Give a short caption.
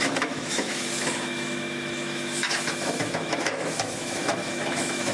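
Clicks and knocks from handling a desktop PC cabinet, over a steady low hum.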